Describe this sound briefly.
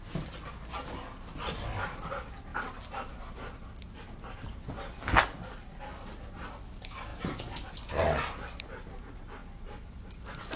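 Several huskies play-fighting: dog vocalisations mixed with scuffling and short knocks as they wrestle at close range.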